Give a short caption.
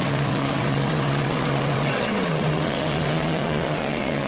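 Two diesel trucks accelerating hard down a drag strip.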